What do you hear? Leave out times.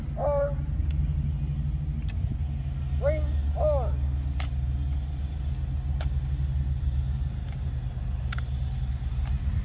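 Steady low outdoor rumble, like distant traffic or wind on the microphone.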